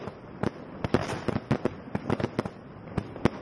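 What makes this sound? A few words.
fireworks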